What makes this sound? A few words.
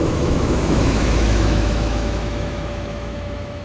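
car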